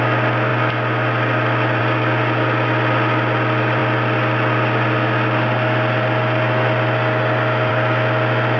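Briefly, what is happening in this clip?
A metal lathe taking a roughing cut on a 416 stainless steel bar: a steady motor and spindle hum, with the hiss of the turning tool cutting.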